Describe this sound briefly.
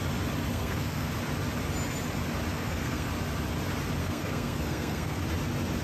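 Steady rushing hum of running industrial machinery.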